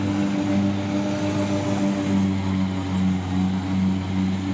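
Rice combine harvester's engine running steadily as the machine cuts through standing rice, a loud, even drone. It cuts out abruptly for a moment near the end.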